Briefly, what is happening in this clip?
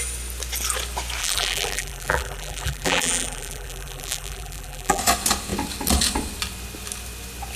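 Close-up crunchy chewing of scraped freezer frost.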